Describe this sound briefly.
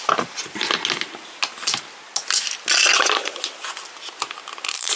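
A cardboard blind box being torn open by hand: scattered taps and crinkles.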